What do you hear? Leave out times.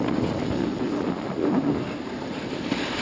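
Snowboard sliding fast down a packed, choppy slope: the board's base and edges hiss and scrape over the snow, with wind rushing across the camera's microphone.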